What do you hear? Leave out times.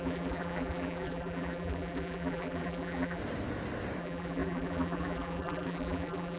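Freight train cars rolling past at close range: a steady, unbroken rumble of steel wheels on the rails.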